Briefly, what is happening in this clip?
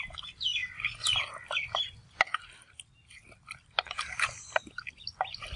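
Metal ladle stirring chicken pieces in a clay pot of karahi: irregular scrapes, clinks against the pot and wet squelching.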